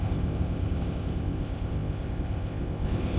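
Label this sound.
machine hum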